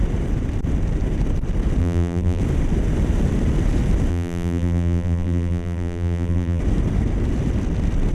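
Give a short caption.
Airflow of a paraglider in flight buffeting an action camera's microphone: a loud, steady, low rumbling wind noise with no engine in it.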